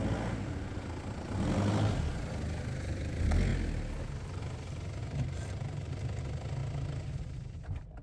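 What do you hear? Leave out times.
A 4x4 SUV engine running as it drives slowly over leaf-littered forest ground, with revs rising and falling, and crackles from twigs and leaves under the tyres.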